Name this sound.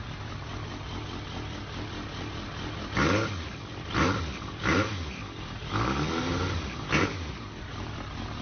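motorcycle engine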